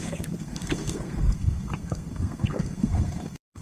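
Low rumble of wind on the microphone, with scattered small clicks and knocks from handling. The sound drops out completely for a moment near the end.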